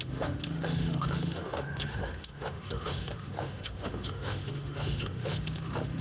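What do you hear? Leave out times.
Close-up wet chewing and lip-smacking of raw beef dipped in spicy sauce: a quick, irregular run of sharp mouth clicks over a low steady hum.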